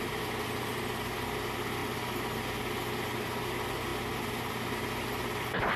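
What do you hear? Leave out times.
Steady hum of a running film projector's motor and fan.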